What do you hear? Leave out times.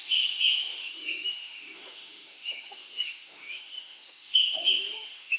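High-pitched chirping calls from forest wildlife, near continuous.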